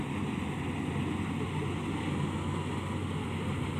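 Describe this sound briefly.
Malkit combine harvester running steadily while cutting a standing rice crop, its engine and machinery giving one continuous, unbroken drone.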